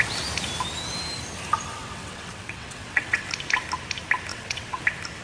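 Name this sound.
rain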